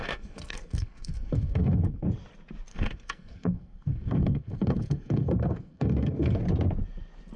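Irregular plastic knocks, clunks and scraping as a kayak launch cart's wheels and gear are handled against a plastic kayak's hull and open hatch, with a quieter stretch near the end.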